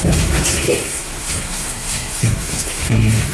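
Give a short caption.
A metal spatula scrapes and clatters around a wok of prawns in masala while the food sizzles, as the watery gravy is cooked down until nearly dry.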